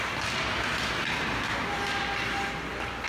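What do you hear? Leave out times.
Game noise echoing in a large hall.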